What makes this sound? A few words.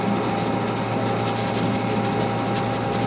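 brush pen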